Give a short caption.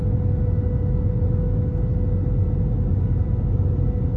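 Airbus A319 cabin noise in flight on approach: a steady low rumble of airflow and engines, with a steady humming tone over it.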